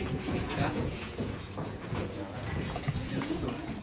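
Indistinct low voices talking in the background, with no clear words, over a faint steady high-pitched whine.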